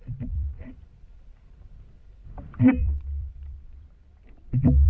Mic/Recorder: Aquarian H2A / Fostex FR-2LE